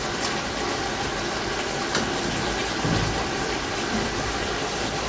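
Thick masala gravy with meat and potatoes bubbling steadily at a boil in a large aluminium pot.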